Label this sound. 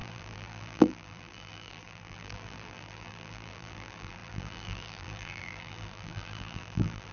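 chess piece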